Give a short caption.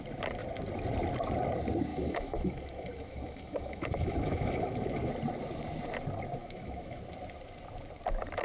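Muffled underwater sound picked up through an action camera's housing: a low rushing of water, with sharp clicks now and then, several in quick pairs.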